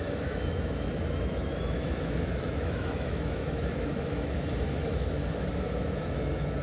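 Industrial annealing furnace firing: a steady, loud rumble.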